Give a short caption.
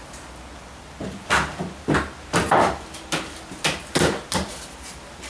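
Wooden boards knocking and clattering against each other as timber backrest parts are set into place by hand.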